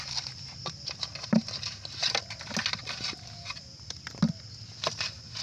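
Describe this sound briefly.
Snail shells clicking and rattling against each other and the metal basin as hands stir and sift through a basin heaped with freshwater snails. The clicks are irregular.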